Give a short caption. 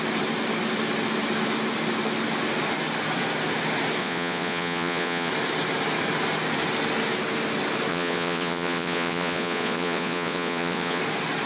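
Bobst Media folder-gluer running at production speed, carrying envelope blanks on its belts at about 48,000 an hour: a loud, even mechanical rush with a constant low hum and a thin high whine.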